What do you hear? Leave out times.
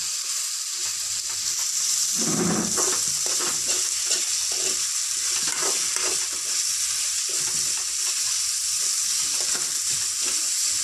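Onion, tomato and green chilli frying in oil in a metal kadai, sizzling steadily while a spoon stirs and scrapes them round the pan.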